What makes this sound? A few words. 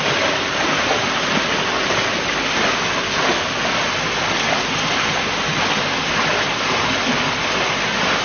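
wind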